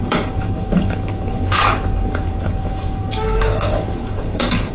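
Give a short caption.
Close-miked eating: a steel spoon clicking now and then against a steel plate of chickpea curry, with soft chewing and mouth sounds. There are a handful of sharp clicks.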